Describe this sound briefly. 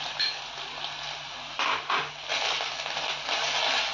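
Chopped tomato frying in oil in a stainless steel kadai, sizzling, while a steel spatula knocks and scrapes against the pan as it is stirred.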